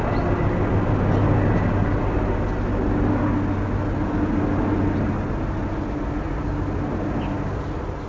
Foley, Street, Helicopter, Distant
Helicopter, Street